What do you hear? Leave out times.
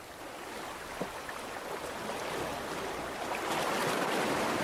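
Sea waves.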